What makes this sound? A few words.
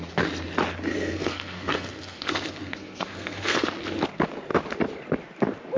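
footsteps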